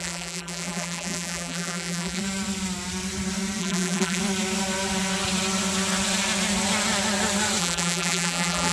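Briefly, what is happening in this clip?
DJI Inspire quadcopter in flight, its four propellers making a steady, buzzing hum with a slight waver in pitch.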